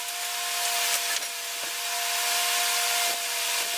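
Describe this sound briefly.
Workshop sounds of hand-tool and drill work at a wall, played back sped up: a steady high-pitched whine over a loud hiss, with many rapid knocks, scrapes and clicks.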